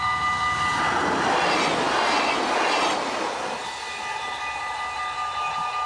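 Passenger train passing close by a level crossing, its rushing wheel noise loudest from about a half to three seconds in. Throughout, the crossing's warning bell rings rapidly, about four strokes a second, and is briefly drowned by the train.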